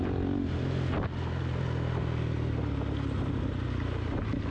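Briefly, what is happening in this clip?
Motorcycle engine running steadily while riding a rough dirt track.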